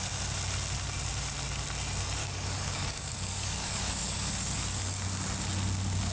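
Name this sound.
frying bacon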